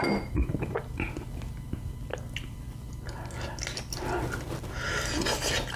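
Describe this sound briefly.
Close-up eating sounds: a person chewing and smacking on a meal of quail meat and rice, with many short clicks and clinks of dishes.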